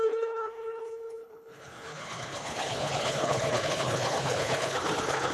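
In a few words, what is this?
train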